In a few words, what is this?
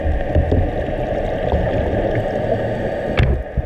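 underwater ambience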